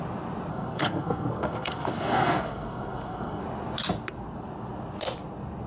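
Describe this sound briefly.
Jelly slime being stretched and squeezed by hand in a plastic tub, giving about seven sharp pops and clicks.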